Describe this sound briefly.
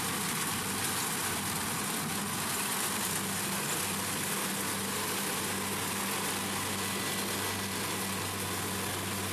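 Kubota DC-70 rice combine harvester running at working speed while it cuts rice: a steady diesel engine drone under the rushing, hissing noise of the cutter and threshing drum.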